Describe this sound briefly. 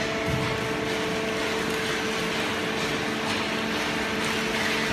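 Waste paper baler line running, its conveyor and hydraulic baler giving a steady mechanical hum with several held tones over a hiss.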